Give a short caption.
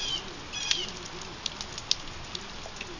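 Steady rain falling, with scattered drips. Birds call through it.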